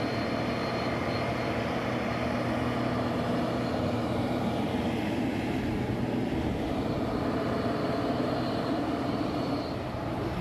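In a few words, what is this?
truck engine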